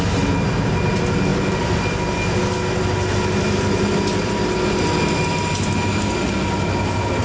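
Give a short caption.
Freightliner Class 59 diesel locomotive, with an EMD two-stroke V16 engine, running past at close range with a steady high whine over a deep engine rumble, hauling hopper wagons.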